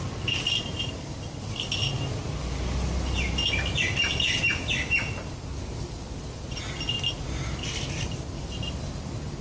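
Small birds chirping in short, high bursts, with a busier run of quick chirps near the middle.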